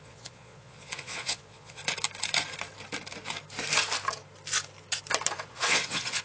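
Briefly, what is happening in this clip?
Thin plastic of a cut-up milk bottle crackling and clicking as it is bent and handled, with strips of masking tape torn and pressed onto it: irregular small crackles with a few short rasps.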